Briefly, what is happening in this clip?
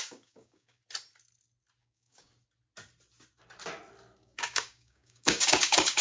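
Home-built compressed-air (HPA, 100 psi) Nerf blaster firing full auto.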